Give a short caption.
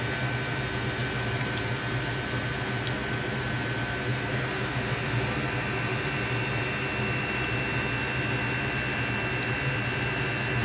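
Steady low mechanical hum with a few faint steady whining tones above it, like an engine or machinery running.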